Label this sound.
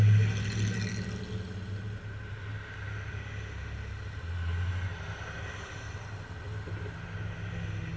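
car engine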